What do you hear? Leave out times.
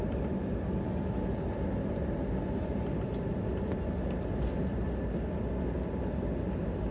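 Airbus A320-family airliner's twin jet engines at takeoff thrust heard from inside the cabin during the takeoff roll: a steady loud rumble with a faint whine over it and a few light rattles.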